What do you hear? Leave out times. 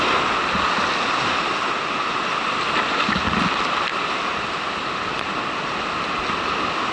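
Loud rushing whitewater of a creek in flood: big brown breaking waves and spray crashing around a kayak in a steady roar.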